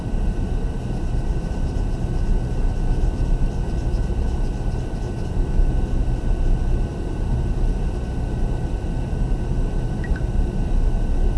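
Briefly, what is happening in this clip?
Graphite pencil shading back and forth on paper on a desk: a continuous rough rubbing that flutters with each quick stroke.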